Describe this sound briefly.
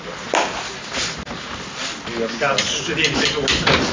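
Indistinct voices of people chatting, broken by a few sharp knocks.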